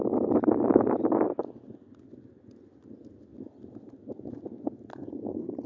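Loud rustling and crackling close to a phone's microphone for the first second and a half, then quieter, irregular footsteps on pavement.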